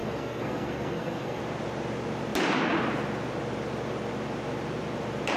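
Two sharp, echoing smacks of baseballs hitting home, about three seconds apart, ringing out in a large hall over a steady background hum.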